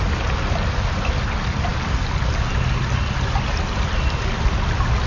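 Shallow creek water running over rocks in a steady rush.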